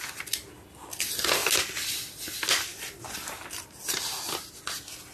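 Glossy paper pages of a printed catalogue being turned and handled: a few faint rustles and crinkles, the loudest a little under one and a half seconds in, with a short sharp click near the middle.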